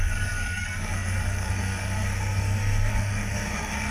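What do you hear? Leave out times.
Honda Gold Wing GL1800's flat-six engine running on the move, with steady road and wind noise.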